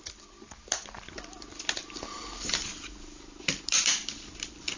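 Small plastic clicks and light handling noise as a CD is prised off the centre hub of a digipack's clear plastic tray, with sharper clicks a little under four seconds in. A faint low hum runs underneath from about one and a half seconds in.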